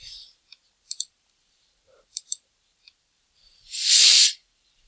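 Computer mouse clicks, a quick pair about a second in and another about two and a half seconds in. About four seconds in comes a short, loud rushing noise lasting about half a second.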